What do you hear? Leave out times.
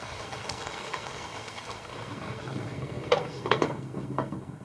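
Chicken in a ghee and yogurt marinade bubbling and sizzling steadily in a nonstick pan.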